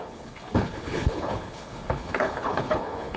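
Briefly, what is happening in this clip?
Footsteps and a few scattered light knocks on a yacht's interior staircase over a quiet background.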